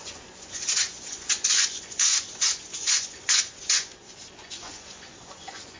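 Salt grains coming out of a glass salt container over a bowl of flour: a quick run of short, dry rattling hisses, about three or four a second, for the first four seconds, then only faint small ticks.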